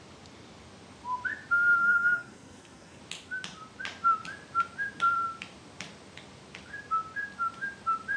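Someone whistling. First a note slides up and is held for about a second, then come two runs of short notes stepping up and down in pitch, with several sharp clicks among the middle notes.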